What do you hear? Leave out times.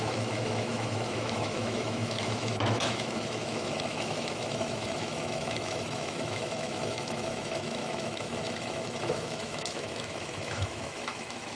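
Arzum Çaycı electric Turkish tea maker humming with the water on the boil.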